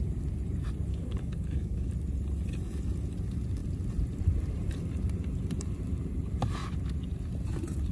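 Sea wind rumbling steadily on the microphone, with a few faint clicks scattered through it.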